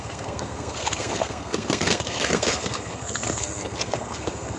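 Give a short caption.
Steady rush of river water flowing over a shallow bank.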